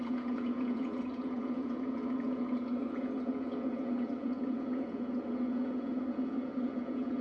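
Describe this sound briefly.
Motorboat engine running steadily at low speed, a constant low hum over the wash of water along the hull, heard through a television speaker.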